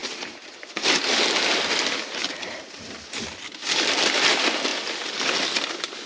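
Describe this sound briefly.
Oak shavings rustling and pattering as they are tipped out of a cloth bag and scattered by hand into a wet bilge, the bag crinkling in waves.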